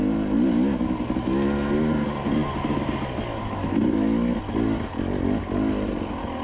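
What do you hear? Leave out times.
Two-stroke dirt bike engine being ridden on a rough trail.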